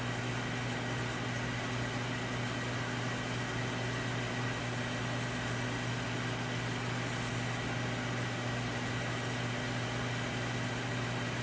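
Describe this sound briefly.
Steady low mechanical hum at one constant pitch over a faint hiss, unchanging throughout.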